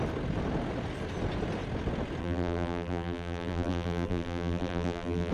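Engines of light military utility vehicles running close by, a steady engine noise with no distinct knocks or shots.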